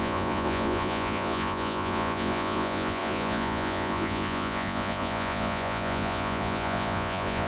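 Areca nut dehusking machine running steadily as dried areca nuts are fed through it by hand.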